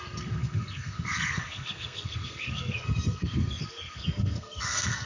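Outdoor birds calling, with two short harsh calls about one and a half seconds in and near the end, over an uneven low rumble of wind buffeting the microphone.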